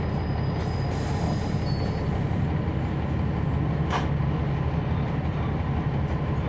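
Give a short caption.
Inside a NABI 40-SFW transit bus, its Cummins ISL9 straight-six diesel running steadily with a low drone, plus cabin and road noise. A few brief clicks or rattles stand out now and then.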